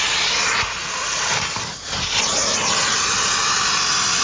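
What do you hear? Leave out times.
Vacuum cleaner sucking through a crevice nozzle over car door sills and floor carpet, a steady airy hiss.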